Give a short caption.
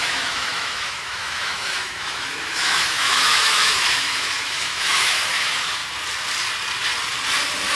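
Small DC gear motors of a four-wheel robot car whirring as it drives and turns, a hissing buzz that rises and falls with its speed.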